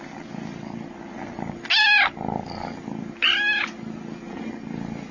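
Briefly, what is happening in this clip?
Kitten purring steadily and loudly while being stroked, breaking off into three short meows.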